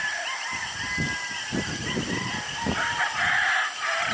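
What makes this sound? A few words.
rooster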